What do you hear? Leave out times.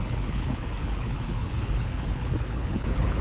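Car driving, heard from inside the cabin: a steady low road and engine rumble.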